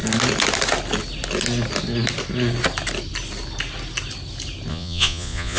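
Crunchy puffed corn snack being chewed with open-mouth crunching and wet mouth noises, with crisp crackles from the foil snack bag being handled. The crackles come thickest about half a second in, then scattered.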